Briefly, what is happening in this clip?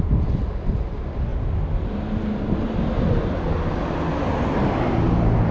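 Wind on the microphone with a low rumble, and a motor vehicle passing by.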